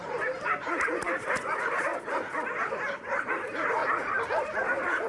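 A large pack of shelter dogs barking and yelping all at once, many short calls overlapping without a break, excited by visitors in their yard.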